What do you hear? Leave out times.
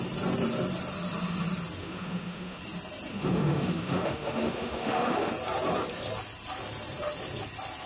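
Water jetting from a pump-fed garden hose onto a car body.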